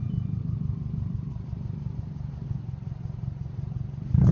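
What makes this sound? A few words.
car engine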